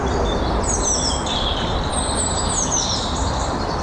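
Small woodland birds singing: several runs of quick, high, falling chirps over a steady low background rumble.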